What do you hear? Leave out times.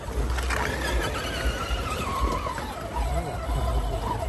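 Whine of a 1/10-scale RC crawler's brushless electric motor and three-gear transmission as it climbs over rock, the tone wavering and sliding up and down in pitch.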